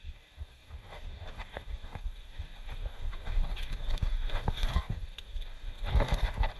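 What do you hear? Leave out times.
Mountain bike rattling and clattering over a rough, rocky trail descent, with many sharp knocks under a low rumble.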